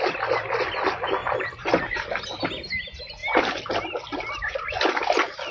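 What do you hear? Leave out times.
Muddy water splashing and sloshing as plastic toy guns are pulled from the mud and washed, with birds chirping throughout.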